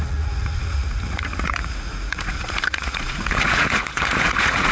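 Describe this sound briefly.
Waterfall pouring into a plunge pool, heard from inside the spray: a deep rumble with crackling and splattering of water hitting the camera.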